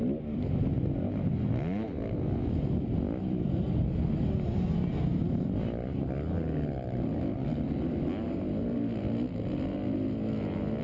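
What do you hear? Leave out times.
Motocross bike engine in a 450-class race, heard close up from the bike itself, revving up and falling back over and over as the rider accelerates, shifts and brakes around the dirt track.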